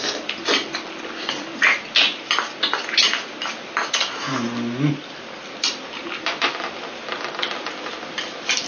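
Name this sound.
shells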